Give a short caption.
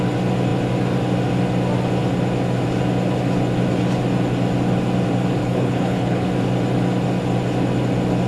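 A steady low hum with a light hiss behind it, unchanging throughout: machine or fan room tone with no distinct events.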